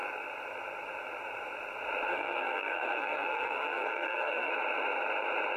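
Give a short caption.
Icom IC-R75 shortwave receiver in upper-sideband mode giving a steady, narrow-band static hiss on an HF aviation channel between transmissions.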